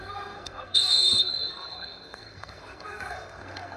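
A referee's whistle blown once about a second in: one short, high, steady blast of about half a second that stops the wrestling bout. Voices shout throughout.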